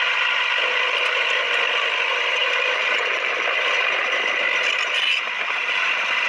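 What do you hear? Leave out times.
Crawler bulldozer working: its diesel engine runs steadily under the metallic clatter and squeak of its steel tracks.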